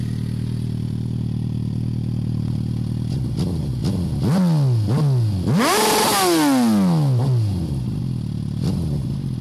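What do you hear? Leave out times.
2009 Suzuki GSX-R1000 K9 inline-four motorcycle engine running at a steady idle through a MIVV X-Cone aftermarket exhaust.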